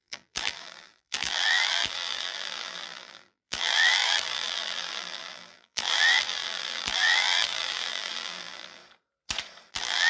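Toyota forklift starter motor from a 1Z engine test-run on the bench from a battery through jumper clamps: a couple of sharp clicks, then four short spins, each starting with a rising whine and dying away as power is cut. It spins freely after its brushes were resoldered and its contactor cleaned, showing the repair worked.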